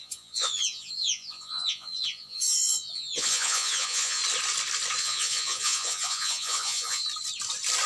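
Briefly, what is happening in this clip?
Chicks peeping over and over in short falling calls.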